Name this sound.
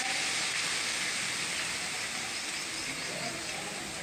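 hiss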